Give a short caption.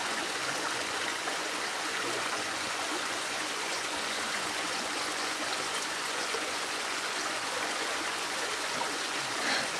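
Steady rush of a rocky mountain stream running over stones.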